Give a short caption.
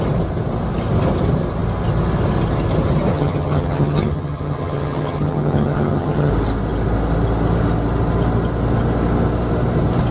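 Diesel minibus engine running and road noise at driving speed, heard from inside the cabin: a steady low rumble.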